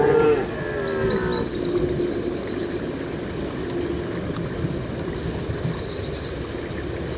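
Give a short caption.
Red deer stag roaring in the rut, heard from about 850 m away through a parabolic microphone.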